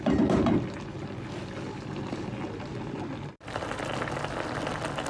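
Pot of fish simmering in broth, a steady crackling, bubbling hiss. A short loud clatter comes about half a second in, and the sound cuts out briefly a little after three and a half seconds, coming back as a brighter, busier bubbling.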